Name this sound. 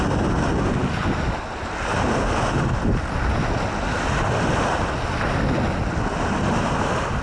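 waves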